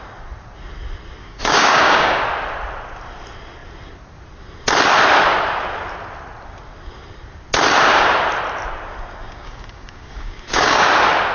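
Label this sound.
pistol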